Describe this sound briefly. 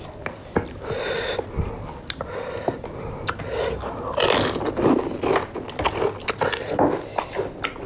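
Pani puri being eaten close to the microphone: crisp, hollow fried puri shells crunch and crack as they are bitten, with chewing in between, many times.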